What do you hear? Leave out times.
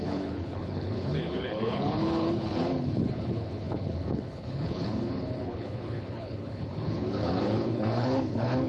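Several demolition-derby cars' engines revving and running together across the arena, their pitch rising and falling again and again, with scattered sharp bangs of cars hitting each other.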